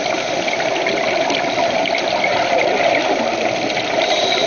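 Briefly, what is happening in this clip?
Scuba diver breathing through a regulator, heard underwater.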